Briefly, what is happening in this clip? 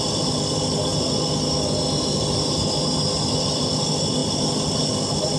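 Fuel dispenser pumping petrol into a motorcycle's tank: a steady hum with an even hiss of flowing fuel.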